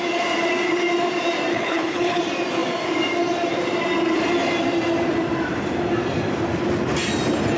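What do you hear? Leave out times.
Double-stack intermodal container train's well cars rolling past, their wheels giving a steady squealing tone over a rumble, with a few sharp clacks from the rails.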